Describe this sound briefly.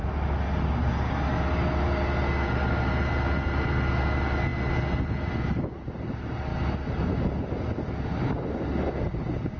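Fire truck's snorkel aerial at work.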